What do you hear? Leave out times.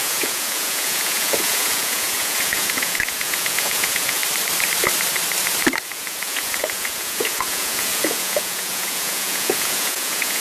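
Hydrophone recording from the lake: a steady hiss with scattered single clicks and rapid, evenly spaced trains of clicks, taken by the recordist for echolocation clicks similar to dolphin and orca echolocation.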